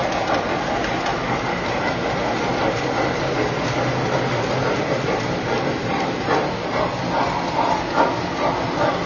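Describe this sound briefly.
Tinplate electric model trains running on three-rail metal track.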